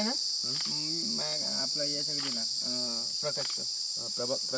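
Steady high-pitched drone of insects in dry forest, with people talking over it.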